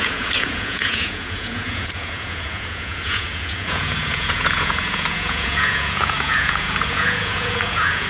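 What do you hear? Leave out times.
Sugar sprinkled by hand from a small bowl onto wheat flour in a steel plate.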